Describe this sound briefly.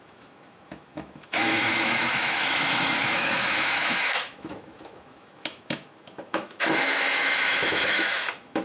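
Cordless drill-driver spinning screws out of a laptop's plastic bottom case.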